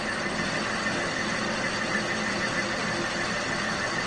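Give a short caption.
Victor metal lathe running while a brazed carbide tool turns down the sprayed-metal coating on a sander spindle's seal journal: a steady machine hum under a higher cutting noise.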